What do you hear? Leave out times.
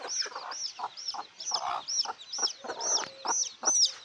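Domestic chicks peeping rapidly and without pause in a shrill, steady stream: the distress calling of a chick kept apart from its mother hen.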